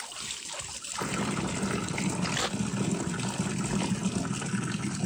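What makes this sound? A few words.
water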